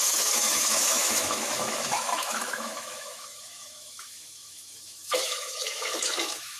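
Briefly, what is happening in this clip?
Brinjal and spices frying in oil in a pressure cooker pan, a steady sizzle with a few knocks of a steel ladle.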